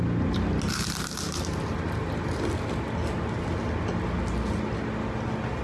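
Crunchy biting and chewing of food close to the microphone, with a loud burst of crunches about a second in that lasts under a second, then quieter chewing.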